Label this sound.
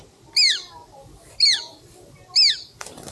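bird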